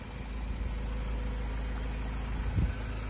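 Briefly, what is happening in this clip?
Ford Ranger pickup's diesel engine idling steadily.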